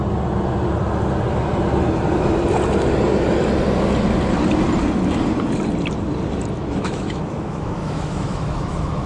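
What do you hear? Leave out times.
Steady rushing and gurgling of river water.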